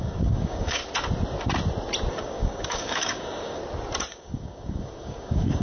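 Clamshell post-hole digger working a planting hole: scattered sharp clacks and knocks from its blades and handles, the loudest about three and a half seconds in.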